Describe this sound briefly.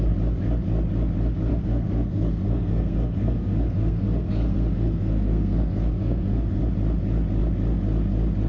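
2018 Suzuki GSX-R1000's inline-four engine idling on a cold start through a Brock's Performance full-system Penta-Carbon exhaust, a steady, loud exhaust note.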